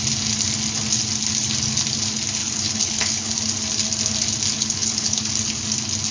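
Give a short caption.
Breadcrumb-coated, potato-stuffed bread shallow-frying in hot oil in a pan, sizzling steadily.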